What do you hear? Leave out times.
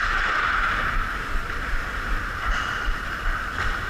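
Echoing background noise of an inline hockey game in a large hall, with skate wheels rolling on the plastic floor, rising and falling.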